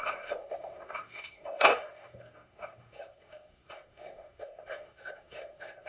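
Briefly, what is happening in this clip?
Small metal clicks and taps of hand tools and parts against a small-engine carburetor as it is fitted back onto the engine.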